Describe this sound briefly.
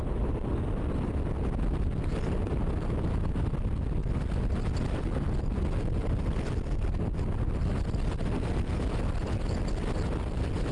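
Steady, loud roar of wind buffeting the microphone together with road noise from a vehicle driving at speed, unbroken throughout.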